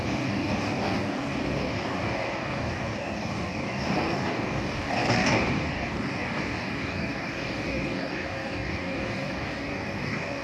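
Steady roadside traffic noise with heavy diesel engines running. A motorbike passes about five seconds in, the loudest moment.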